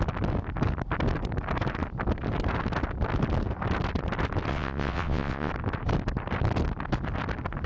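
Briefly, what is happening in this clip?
Wind buffeting the microphone of a DJI Action 2 action camera worn on a cyclist's jersey while riding a road bike: a steady rushing noise, heaviest in the low end, with constant gusty flutter.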